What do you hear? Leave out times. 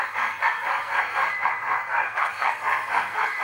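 Two brass model steam locomotives running double-headed, with a steady rhythmic steam chuffing and a low hum underneath.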